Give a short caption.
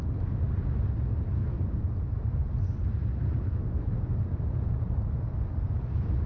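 Wind buffeting the microphone of a handheld camera in flight on a tandem paraglider: a steady, deep rush of wind noise.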